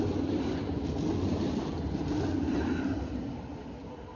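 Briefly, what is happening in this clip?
A tram passing close by on its rails.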